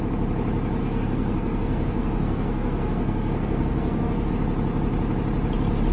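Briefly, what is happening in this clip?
Dennis Trident 2/Enviro400 bus's retrofitted Cummins ISCe diesel idling steadily while the bus stands, heard from inside the passenger saloon.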